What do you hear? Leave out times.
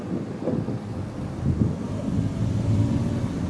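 Ohmi Railway electric train running on the line.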